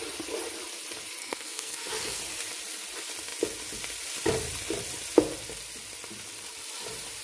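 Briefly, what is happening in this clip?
Onion-tomato masala sizzling in oil in a nonstick pot while it is stirred with a spatula, with scraping and a few sharp knocks of the spatula on the pan.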